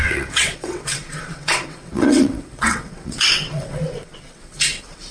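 Wet squishing and smacking clicks of eating by hand: fingers squeezing and mixing food in a glass bowl of mutton gravy, with lip smacks. About eight short clicks, the loudest a little over two seconds in.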